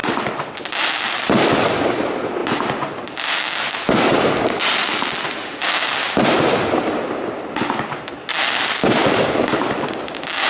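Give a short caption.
Firework cake (T-Sky 'Black Blade', 16-shot, 200-gram) firing shot after shot.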